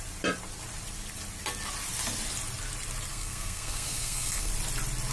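Raw chicken pieces sizzling in hot oil with onions and spices while a wooden spatula stirs them, with two short knocks of the spatula against the pan in the first two seconds. The sizzle grows louder near the end.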